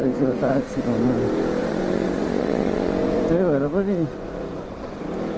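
KTM Duke 200's single-cylinder four-stroke engine running at steady revs while the bike is ridden through traffic.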